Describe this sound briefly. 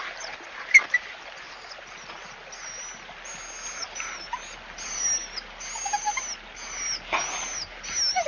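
Wolves at a carcass.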